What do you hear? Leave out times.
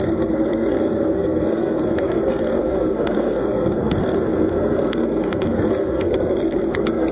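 Steady rush of wind and tyre noise on a bike-mounted camera riding a road bike in a group, with frequent small clicks and rattles from the road surface.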